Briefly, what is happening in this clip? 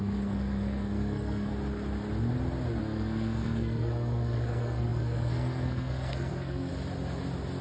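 Motorboat running fast across choppy water.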